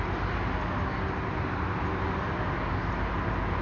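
Scania Omnidekka double-decker bus heard from inside the upper deck: a steady engine drone and cabin rumble as the bus moves slowly in traffic.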